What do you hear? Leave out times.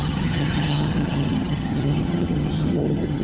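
Road traffic going by: small engines of motorized tricycles and a motorcycle and a passing car, a steady low rumble that swells and fades.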